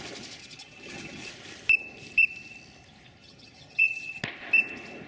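Water sloshing as someone wades through shallow, mucky pond water, then four short, high, whistled notes, each starting sharply.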